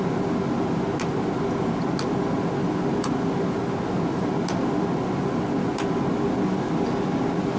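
A micro spark wheel struck again and again, about six sharp clicks roughly a second apart, throwing sparks into alcohol hand sanitizer gel to ignite it.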